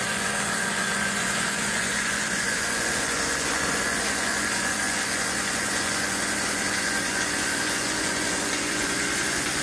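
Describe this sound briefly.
Woodlandia LL-41.600 log lathe: a low electric hum.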